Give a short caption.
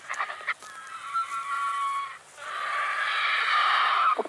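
Black (cinereous) and griffon vultures squabbling at a carcass: harsh, rasping hisses in several long bouts.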